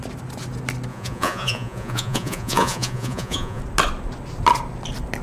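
Pickleball paddles striking the plastic ball back and forth in a rally: a series of six sharp, hollow pops about a second or a second and a half apart, with fainter ticks between them.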